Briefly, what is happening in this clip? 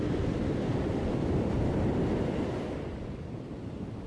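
Ocean surf breaking and washing up a sandy beach, a steady rushing wash, with wind buffeting the microphone.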